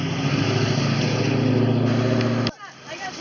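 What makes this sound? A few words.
engine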